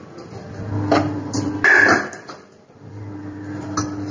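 Stainless steel plate and utensils knocking and clinking on the kitchen counter as the plate of vegetables is picked up and handled, with one loud ringing clink about two seconds in and softer knocks before and after.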